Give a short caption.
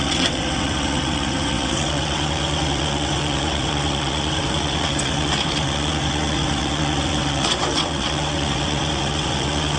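2017 John Deere 1023E compact tractor's three-cylinder diesel engine running steadily as the tractor drives and works its front loader.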